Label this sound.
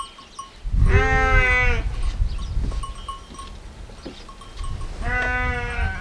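sheep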